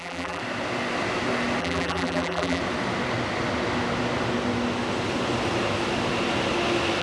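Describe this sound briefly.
Train running past a station platform under cover.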